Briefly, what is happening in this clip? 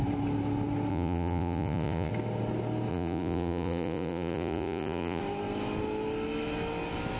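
Race car engine heard from inside the cockpit, its pitch climbing under acceleration and dropping several times as the driver lifts, brakes and shifts through the corners.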